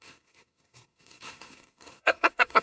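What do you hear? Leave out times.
Plastic bubble wrap crinkling and rustling as it is snipped with scissors and pulled off a wrapped bottle, in irregular handling noises.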